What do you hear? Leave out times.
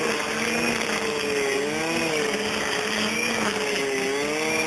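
Stihl FS 400 two-stroke brush cutter running at full throttle while cutting tall, thick grass.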